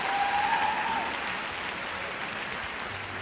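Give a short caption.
Large arena audience applauding, the applause slowly dying away.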